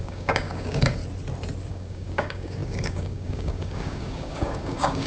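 A few faint, scattered clicks and light knocks of hard gauntlet blade pieces being handled and slotted onto a statue's forearm.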